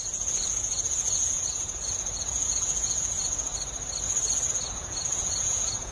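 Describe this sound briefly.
Crickets chirping in a steady high trill.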